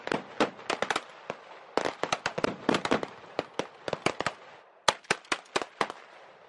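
Several shotguns firing quick, overlapping shots at thrown clay targets. The shots come in three volleys with short pauses between them.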